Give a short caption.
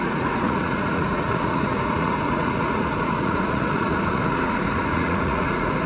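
Steady rushing noise with a few brief sharp clicks.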